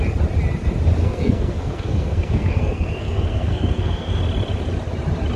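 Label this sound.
boat engine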